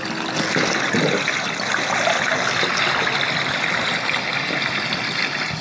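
Water running and trickling down inside the drain pipe, heard up through the open roof vent around the drain-snake cable: the backed-up kitchen drain starting to flow as the clog gives way. Steady, with a few faint ticks.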